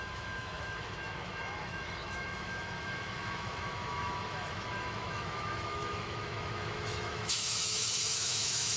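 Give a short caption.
NR class GE diesel-electric locomotives hauling a freight train up a grade with only two of the four locomotives powered: a low engine drone with slowly rising whines as the train gathers speed.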